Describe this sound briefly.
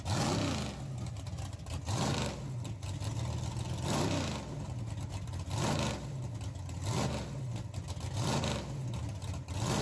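Street race car engine running loud and steady.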